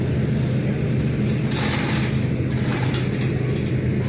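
Steady low hum of a 60 kVA diesel generator set running, with no change in pitch.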